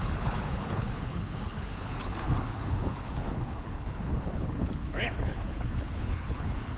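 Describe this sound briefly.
Wind buffeting the microphone of a bicycle-mounted action camera while riding, over a steady low rumble of road and traffic noise.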